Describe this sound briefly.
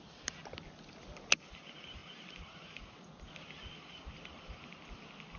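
Baitcasting reel being reeled in.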